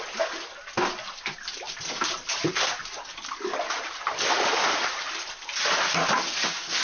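Water splashing and sloshing in a pond, in irregular bursts of sharp splashes.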